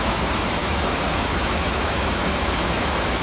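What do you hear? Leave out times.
A small garden waterfall and falling rain, making a steady, even rush of water.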